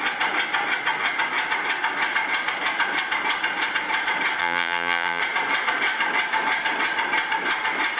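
Model of the 1889 Lilienthal No. 137 stationary steam engine running steadily, with an even, fast hissing beat of about four to five pulses a second.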